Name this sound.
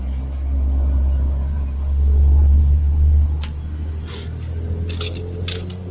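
brake master cylinder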